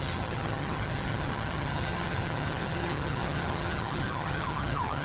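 Electric hair clippers buzzing steadily, with a siren wailing in over them about two-thirds of the way through, its pitch sweeping quickly up and down.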